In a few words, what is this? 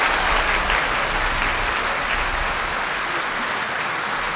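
applause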